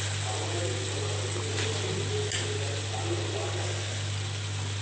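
Rice being spooned into an aluminium pot over chicken: a quiet steady low hum, and one sharp clink of the spoon on the pot about two and a half seconds in.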